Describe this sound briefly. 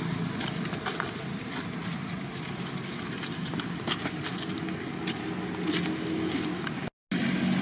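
Steady low outdoor rumble of distant engine traffic with faint shifting engine tones, dotted with small clicks and rustles.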